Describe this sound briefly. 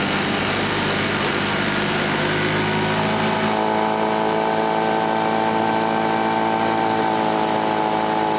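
Motorboat engine running at a steady speed.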